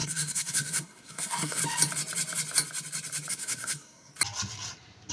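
Raw peeled potato grated on the coarse side of a metal box grater in quick, repeated rasping strokes, with a short pause about half a second in. The grating stops about three and a half seconds in, and a single knock follows.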